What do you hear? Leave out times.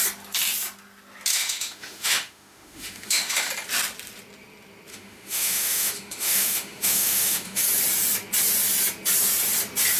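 Aerosol spray-paint can spraying in many short bursts of hiss with brief pauses between them.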